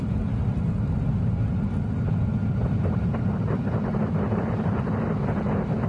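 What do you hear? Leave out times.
Steady, loud rumble inside the cabin of a Boeing 737-800 rolling along the runway after touchdown: its CFM56 engines and the wheels on the runway.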